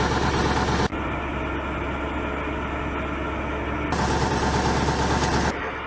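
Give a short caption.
Drilling rig's engine running steadily, driving the hydraulics while the outriggers are worked from hand levers.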